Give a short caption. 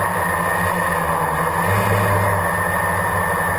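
Quadcopter's electric motors and propellers droning steadily, heard from the GoPro carried on it, with the pitch wavering now and then as the rotor speeds change.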